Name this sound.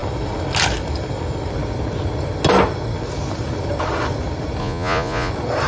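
cutting board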